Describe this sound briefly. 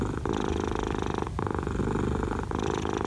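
Domestic cat purring steadily.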